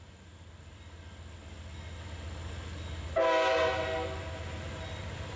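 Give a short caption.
Double-stack intermodal freight cars rolling past close by, with wheel clatter and heavy rumble. This gives way to an approaching CSX freight train, led by a GE C40-9W locomotive, sounding its multi-chime air horn over a low engine rumble: long, long, short.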